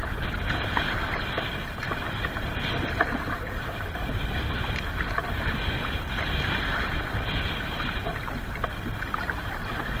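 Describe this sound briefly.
Kayak moving through choppy lake water: waves splashing and slapping against the plastic hull in a steady wash, with occasional light knocks.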